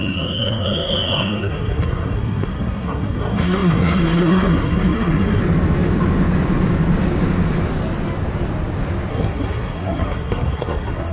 ship enters boat lift
the city, the country & me: september 5, 2010